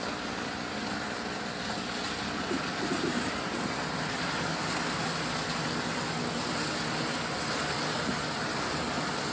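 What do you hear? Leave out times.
Winged sprint car engines running at a slow parade pace as the cars circle the dirt track, a steady rumble.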